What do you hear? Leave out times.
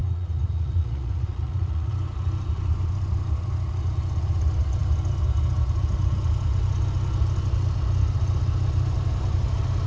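1994 Dodge Viper RT/10's 8.0-litre V10 idling steadily, heard close at the open engine bay.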